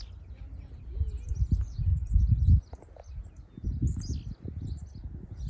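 Small birds chirping and twittering in quick, high calls, over uneven low rumbling gusts that are loudest from about one to three seconds in and again around four seconds, like wind buffeting the microphone.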